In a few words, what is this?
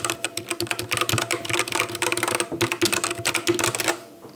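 mechanical keyboard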